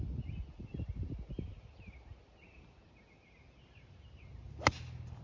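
A single sharp crack of a golf club striking a ball, about four and a half seconds in, is the loudest sound. Birds chirp faintly through the middle, and a low rumble comes at the start.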